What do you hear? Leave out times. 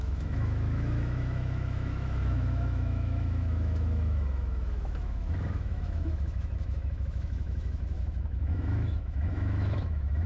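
ODES 650 ATV engine running while the quad is ridden.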